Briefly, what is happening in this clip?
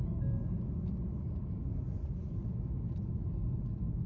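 Car cabin noise while driving: a steady low rumble of engine and tyres on the road.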